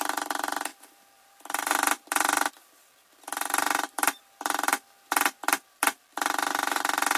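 Poly maul tapping a metal leather stamping tool on veg-tan leather: quiet bursts of fast, light taps, each lasting half a second to a second, with a few single taps in the middle.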